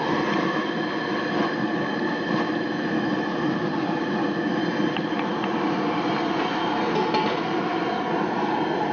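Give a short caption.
Gas jet burner running under a 35-litre stock pot at a rolling boil: a steady, loud roar, with a few faint clicks of the lid and stirring spoon.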